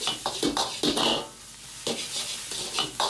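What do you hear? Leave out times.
Fried rice with egg and pickled snow vegetable sizzling in an iron wok over a high-flame gas burner.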